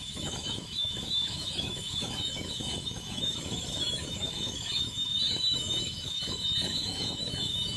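A power saw cutting through vengai (Indian kino tree) wood: a steady high-pitched whine over a constant noisy rumble.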